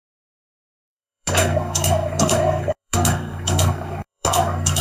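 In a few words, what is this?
computer mouse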